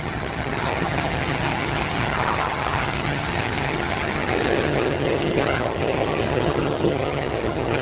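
Steady rush of a fast glacial river running over boulders below, with wind buffeting the microphone.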